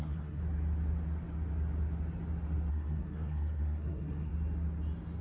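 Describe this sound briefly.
A steady low mechanical hum, like an engine or machinery running, holding an even pitch throughout, with faint scattered sounds above it.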